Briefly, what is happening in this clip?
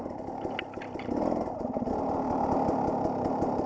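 Dirt bike engine revving hard in rising and falling bursts as it climbs a steep rocky trail, with a few sharp clicks mixed in.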